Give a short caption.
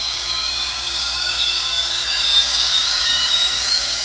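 Sound decoder of an N scale Rapido Turbo Train model playing its startup sequence through the model's small speaker: a gas-turbine whine that rises steadily in pitch and grows louder as the turbine spools up.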